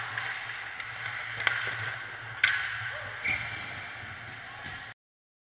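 Ice hockey play at close range: skates scraping on the ice and sticks and puck clacking, with two sharp cracks from stick or puck impacts about a second apart near the middle, over a steady low hum. The sound cuts out abruptly about five seconds in.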